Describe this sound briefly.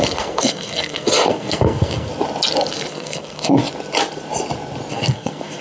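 Close-miked eating sounds: chewing and mouth smacks in an irregular run of short clicks.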